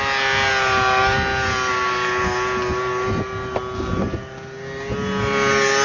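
Snowmobile engine running at high, steady revs, a sustained whine with many overtones. It eases briefly about four seconds in, comes back up, and its pitch starts to drop at the very end.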